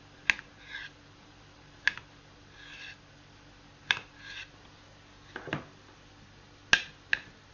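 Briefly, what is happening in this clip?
Kitchen knife cutting beetroot on a thin plastic cutting mat, each stroke a sharp tap on the board: a few scattered taps.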